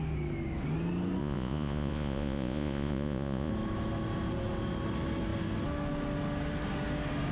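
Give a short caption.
A military vehicle's engine runs loudly under load.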